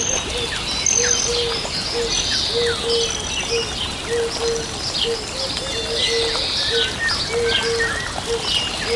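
Birds chirping and twittering, with many short high chirps and slides, over a low short note repeated about twice a second.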